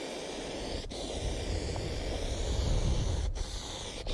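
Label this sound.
spray can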